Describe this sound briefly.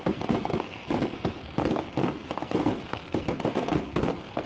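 Aerial fireworks going off in a dense, rapid string of sharp bangs and crackles. A few faint pops come first.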